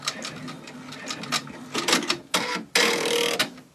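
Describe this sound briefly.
Brother PR655 six-needle embroidery machine stitching at speed with a fast, even chatter.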